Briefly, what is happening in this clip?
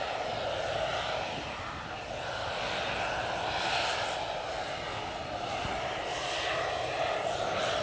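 Hawker Hunter's Rolls-Royce Avon turbojet running at take-off power, loud as it passes, its pitch sweeping downward.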